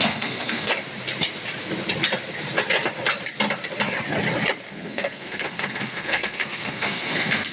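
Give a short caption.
Heavy rain mixed with hail: a steady hiss of downpour with many sharp clicks of hailstones striking hard surfaces.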